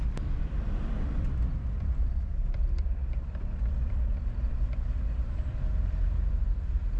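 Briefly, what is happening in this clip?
Mitsubishi Pajero driving over a badly broken road: a steady low rumble of engine and tyres.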